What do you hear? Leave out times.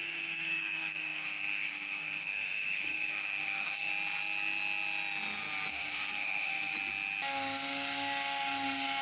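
Rotary tool spinning a small abrasive sanding drum against the rusty cast-metal handle of an old hacksaw frame, a steady high whine with a grinding rub. Its pitch wavers and dips as the drum is pressed into the metal, and jumps abruptly a few times.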